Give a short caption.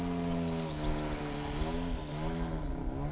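3W 100 B2 twin-cylinder two-stroke petrol engine of an Aeroworks Edge 540T radio-controlled aerobatic plane, running in flight.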